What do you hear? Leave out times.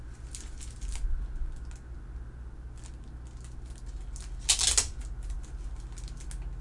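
Hard plastic graded-card slab handled and turned over in the hands: scattered light clicks and rubbing.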